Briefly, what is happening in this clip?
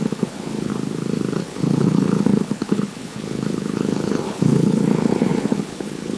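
Orange tabby cat purring steadily.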